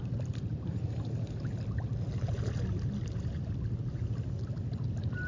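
Shallow seawater sloshing and lapping around someone wading, over a steady low rumble, with faint small splashes. Near the end comes a short rising whistle.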